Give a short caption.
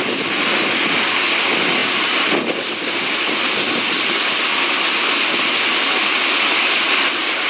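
Steady roar of Iguazu Falls, a loud, even rushing of heavy falling water.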